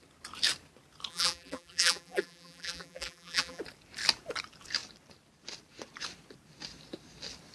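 A person chewing a mouthful of raw onion, with crisp crunches at about two a second that are loudest in the first half and grow softer and sparser toward the end.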